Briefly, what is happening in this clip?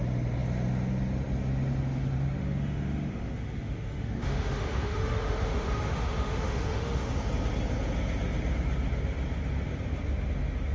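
Semi trucks' diesel engines running as the rigs drive slowly past one after another.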